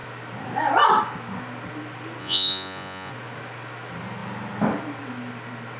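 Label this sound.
budgie and dog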